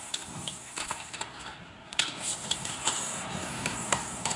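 Scattered light clicks and taps of hard plastic toy kitchen pieces, a plastic toy knife knocking against a toy burger and its plastic basket, at irregular intervals with a sharper knock a little after two seconds in.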